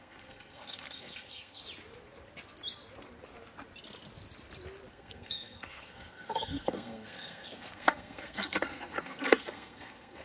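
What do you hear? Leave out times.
Small birds chirping on and off, with a knife and metal spatula scraping and knocking against a metal baking tray as a baked cheese-topped bread roll is cut.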